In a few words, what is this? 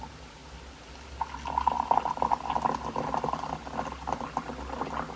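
water pouring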